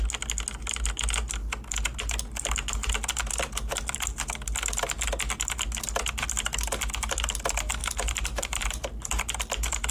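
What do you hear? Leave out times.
Typing on a Razer BlackWidow Elite mechanical keyboard with Razer Green switches: fast, loud, clicky keystrokes.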